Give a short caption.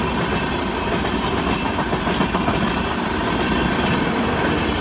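Passenger coaches of an express train passing at speed.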